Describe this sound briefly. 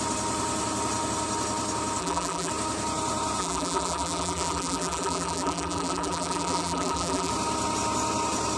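Tractor diesel engine running at a steady speed, driving a belt-and-pulley tube well pump through its PTO shaft.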